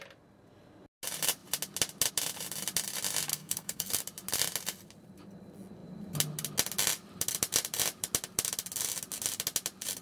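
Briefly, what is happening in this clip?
Wire-feed (MIG) welding arc crackling and sizzling as a steady rapid crackle, with a few short breaks where the arc stops.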